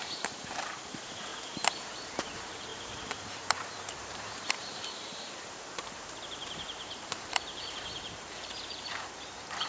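A horse's hoofbeats at a canter on an arena, faint, as it lands from a jump and carries on around the ring, with a few isolated sharp knocks.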